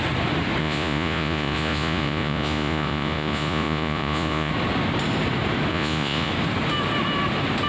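CC 203 diesel-electric locomotive standing at the platform with its diesel engine running steadily, loud and close. A thin high tone comes in near the end.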